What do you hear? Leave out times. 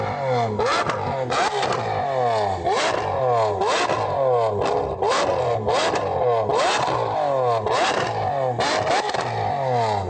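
Lamborghini Aventador SVJ's naturally aspirated V12 being free-revved at a standstill through an equal-length race exhaust with an X-pipe, one quick throttle blip after another. Sharp exhaust pops and bangs crackle through it, the overrun backfires that throw flames from the tips.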